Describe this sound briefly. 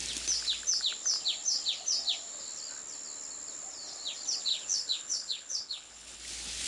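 Bird chirping.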